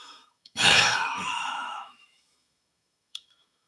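A man's soft breath, then a loud, long sigh into a close headset microphone about a second in. A single short click follows near the end.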